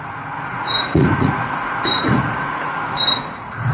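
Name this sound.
cooker beeper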